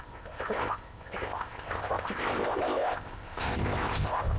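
Sea water lapping and sloshing. About three and a half seconds in, louder splashing starts as a hand swishes a plastic toy gray whale through shallow water.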